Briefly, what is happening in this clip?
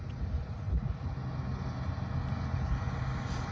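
Large John Deere tractor's diesel engine running under load as it pulls a row-crop planter, growing steadily louder as it approaches.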